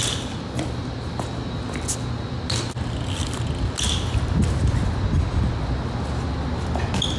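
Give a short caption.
BMX bike in flatland trick attempts: about eight sharp, irregular clicks and knocks of the bike and its tyres hitting the pavement, over a steady low background hum.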